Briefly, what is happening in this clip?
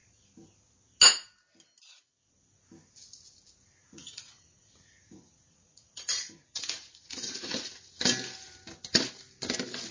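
Stainless steel bowl clinking and scraping as sardines are mixed by hand with chilli powder.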